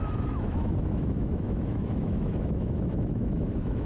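Lightning Rod roller coaster train running at speed, wind rushing over the microphone over a steady low rumble from the wheels on the track. A held scream from riders stops about half a second in.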